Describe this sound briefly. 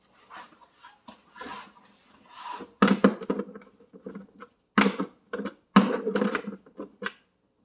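Hand-tool work on a car's engine.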